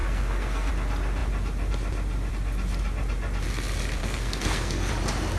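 A dog panting faintly over a steady low hum.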